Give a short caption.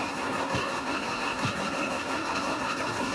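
LiuGong wheel loader's diesel engine running while it lifts and tips a bucket of sand into a feed hopper, over the steady noise of a running conveyor belt. A few short, sharp knocks.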